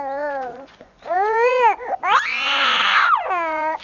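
Swaddled infant crying in several long wails with short breaks between them, the pitch arching up and sliding down in each.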